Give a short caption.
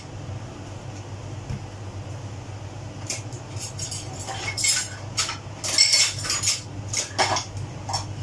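Scattered clinks and knocks of kitchen containers and utensils being handled on a steel counter, coming in small clusters, over a steady low hum.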